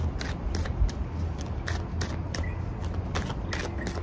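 Tarot cards being shuffled and handled: an irregular run of crisp card snaps and flicks.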